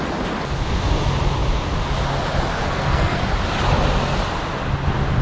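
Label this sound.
sea waves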